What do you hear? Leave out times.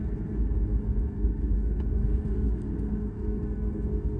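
Steady cabin noise inside a Boeing 737 taxiing after landing.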